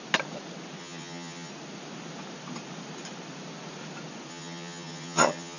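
Stainless steel camping mugs and kettle clinking as they are handled to make coffee: two sharp metallic clinks, one about half a second in and a louder one near the end, over a steady faint hiss.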